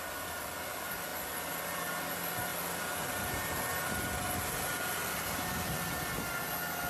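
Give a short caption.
New Holland T7.270's FPT 6.7-litre six-cylinder diesel working under load while pulling a three-furrow plough through the soil, with a steady whine on top.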